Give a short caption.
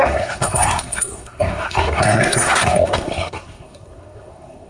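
Dogs barking while they chase and play-wrestle.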